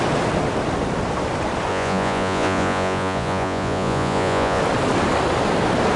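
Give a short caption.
Ocean surf.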